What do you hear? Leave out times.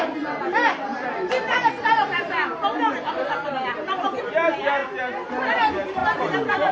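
Crowd chatter: many people talking at once in a crowded room, a steady babble of overlapping voices.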